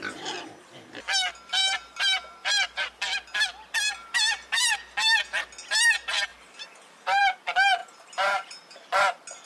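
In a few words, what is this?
pig, goose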